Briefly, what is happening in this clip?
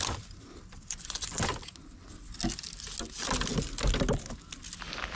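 Dry bamboo canes and twigs cracking and rustling as a hand pushes into the clump to break off young bamboo shoots, with irregular sharp snaps and knocks.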